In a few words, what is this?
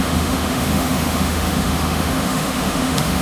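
skewers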